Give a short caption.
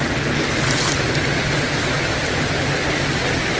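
Steady rushing and babbling of a shallow river flowing over rocks.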